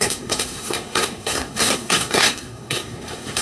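Tarot deck being shuffled by hand: an irregular run of quick card riffles and snaps, the loudest about two seconds in.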